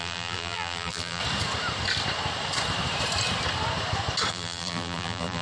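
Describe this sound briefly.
Outdoor ambience over open grazing ground: a steady low rumble with about six short, sharp chirps or clicks scattered through it.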